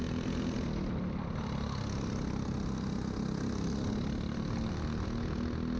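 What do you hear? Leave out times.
Briggs & Stratton LO206 single-cylinder four-stroke kart engine running at race pace. Its pitch climbs as the kart accelerates and falls as it slows.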